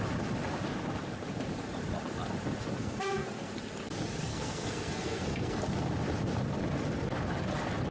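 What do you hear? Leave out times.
Street traffic noise heard from a car driving slowly, a steady rumble.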